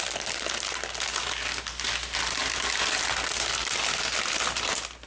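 Clear plastic bag holding packets of diamond painting drills crinkling as it is handled, stopping about four and a half seconds in.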